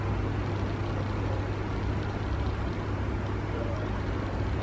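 Steady low hum with an even hiss of background noise, with no distinct knocks or calls.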